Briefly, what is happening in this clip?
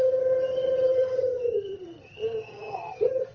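Caged Barbary dove (Indonesian puter) cooing: three long drawn-out coos, each opening with a short stepped rising phrase.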